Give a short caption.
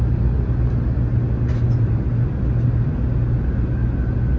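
Steady low running rumble of a Shinkansen train, heard from inside the passenger car as it nears its stop.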